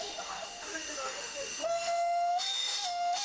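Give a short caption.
Steam locomotive whistle blowing in blasts over hissing steam.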